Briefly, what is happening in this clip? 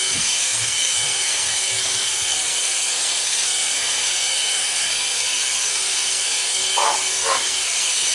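Oster Classic 76 electric hair clippers running steadily with a high hum while cutting hair over a comb.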